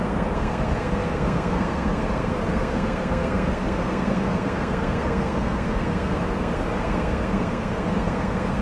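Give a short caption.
Sapporo Municipal Subway Tōhō Line 9000-series rubber-tyred train running at a steady speed through the tunnel, heard from inside the car as an even rumble of tyres and running gear.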